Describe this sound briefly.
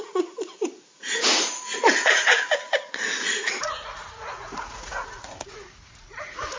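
A few short knocks.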